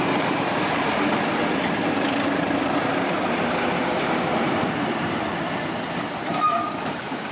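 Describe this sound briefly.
British Rail Class 14 diesel-hydraulic shunting locomotive running slowly over pointwork, its engine growing louder as it approaches and passes.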